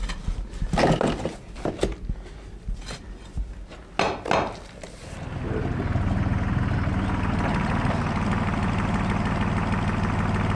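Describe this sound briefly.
A few loud knocks and clicks.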